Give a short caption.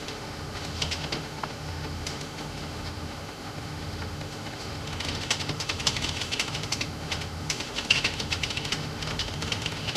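Computer keyboard typing: scattered keystrokes.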